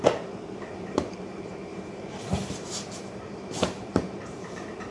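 Bound notebooks being handled in a cardboard box: a handful of short knocks and bumps, the loudest just after the start, over a faint steady hum.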